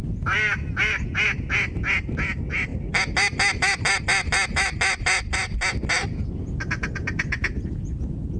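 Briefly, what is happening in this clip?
A duck call blown in quick runs of loud mallard quacks.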